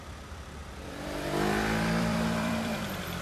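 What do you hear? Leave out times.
Street traffic: cars idling and creeping forward in a queue, with a low steady engine rumble.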